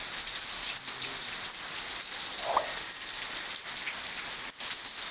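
Very heavy rain pouring steadily onto a grassy, waterlogged yard. A single short, rising chirp about halfway through.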